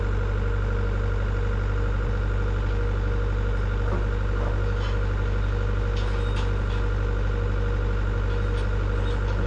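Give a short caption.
An engine running steadily at an unchanging speed.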